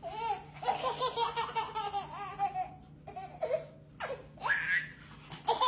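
A baby laughing hard: a long run of belly laughs, then several shorter bursts of laughter.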